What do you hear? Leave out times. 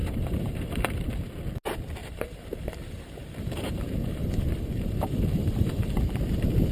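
Mountain bike rolling down a rocky dirt trail, heard from a helmet-mounted camera.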